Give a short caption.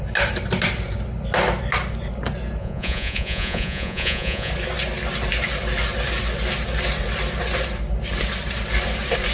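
Wooden spoon stirring a thick mixture of oats, seeds and nuts in a bowl.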